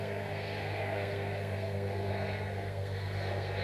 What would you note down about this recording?
Birds, insects and various aircraft. Recorded on a Zoom H2n.